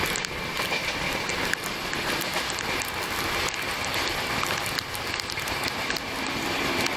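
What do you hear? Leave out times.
Jharkhand Swarna Jayanti Express coach running at speed, heard from outside the car: a steady rush of wheel-on-rail noise and passing air, with scattered small clicks from the wheels and track.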